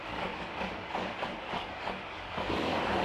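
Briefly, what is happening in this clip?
Big-rig truck engines running.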